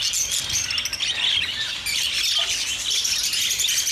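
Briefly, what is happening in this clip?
A crowd of caged budgerigars chattering and chirping nonstop, a dense high twittering with no pauses.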